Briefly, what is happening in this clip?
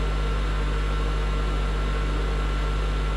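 Steady machine hum with a deep low rumble and a thin, faint whine above it.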